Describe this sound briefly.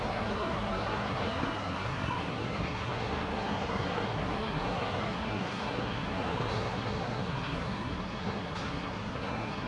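Road traffic and a double-decker bus at the kerb.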